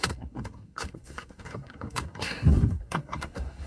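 Plastic centre dash panel of a Nissan X-Trail T31 being jiggled and pushed into the dashboard: a run of light plastic clicks and knocks, with one heavier thump a little under three seconds in.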